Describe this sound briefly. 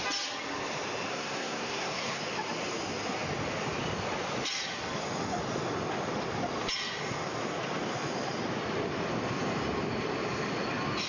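A train of 750 mm narrow-gauge passenger coaches rolling slowly past.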